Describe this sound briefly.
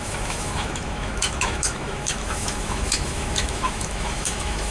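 A person chewing a mouthful of pakhala, soaked rice eaten by hand.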